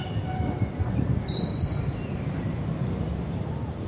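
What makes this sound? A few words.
bird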